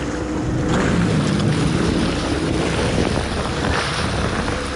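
Jet ski engine running on the water, getting louder about a second in, with wind buffeting the microphone.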